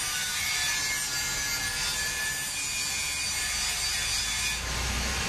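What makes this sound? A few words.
angle grinder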